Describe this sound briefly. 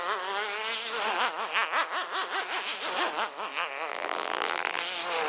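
A-class flash steam tethered model hydroplane running flat out.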